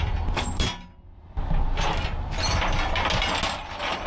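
Metal hardware clinking and rattling against a steel diamond-plate flatbed deck as tie-down gear is handled: a loud knock a little under a second in, then a quick run of jangling clinks.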